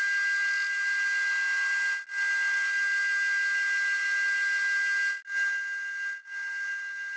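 Metal lathe turning a metal tube, the cutting tool giving a steady high-pitched squeal over a hiss. The sound breaks off very briefly three times and is a little quieter after the second break.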